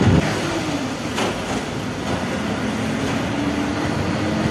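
A vehicle drives through a road tunnel: steady engine and road noise with a faint hum. A louder low rumble cuts off suddenly about half a second in.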